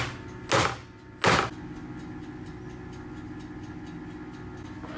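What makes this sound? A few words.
cake pan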